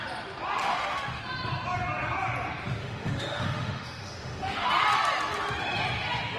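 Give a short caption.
Basketball bouncing repeatedly on a hardwood gym floor during play, with sneakers squeaking and voices calling out across the gym.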